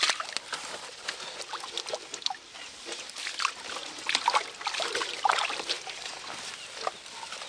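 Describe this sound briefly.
Irregular splashing and sloshing in shallow muddy water, in short bursts, as hands grab catfish and bare feet wade through the pit.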